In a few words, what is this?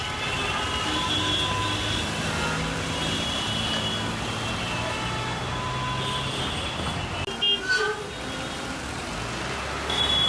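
road traffic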